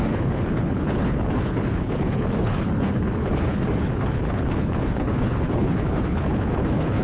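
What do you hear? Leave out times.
UTV running steadily at speed on a dirt track, its engine drone mixed with heavy wind buffeting on the onboard camera's microphone, a loud, even rumble with no let-up.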